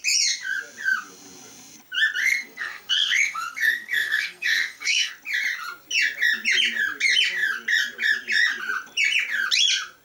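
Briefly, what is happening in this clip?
Whiteface cockatiel whistling a fast run of short, sliding chirpy notes.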